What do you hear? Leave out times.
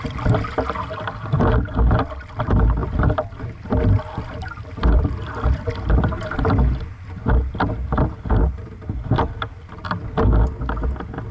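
Water washing and slapping against the hull of a small aqu@muse sailing dinghy under way through light chop.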